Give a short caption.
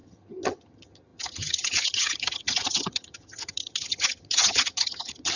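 Foil trading-card packs crinkling in the hands and being snipped open with scissors, with cards sliding out.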